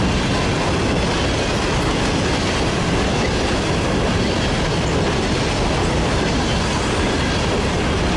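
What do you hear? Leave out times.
Freight train of empty grain cars rolling past at close range: a steady, loud noise of steel wheels on the rails, holding even throughout.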